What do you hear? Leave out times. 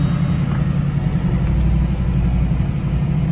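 The 4.6-litre V8 of a 106,000-mile 2007 Ford Mustang GT idling steadily just after it was started.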